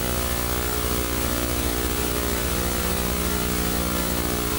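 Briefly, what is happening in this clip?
Steady electrical mains hum with a ladder of evenly spaced overtones over constant hiss, on the soundtrack of an old video recording.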